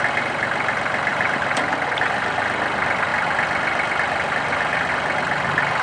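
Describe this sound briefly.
Kubota L3400HST compact tractor's three-cylinder Kubota D1703 diesel engine running steadily while the front loader is worked.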